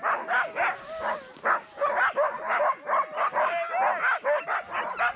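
A team of harnessed sled dogs barking and yelping over each other, several calls a second, with some high whines mixed in: the excited clamour of a dog team straining to set off.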